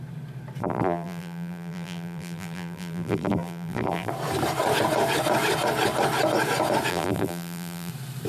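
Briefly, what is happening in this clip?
Dry rasping and scraping as Montreal steak spice is worked into a pan of fresh tomato sauce: a few short strokes.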